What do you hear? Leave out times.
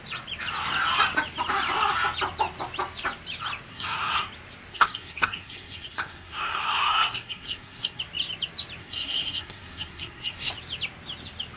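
Young chickens peeping.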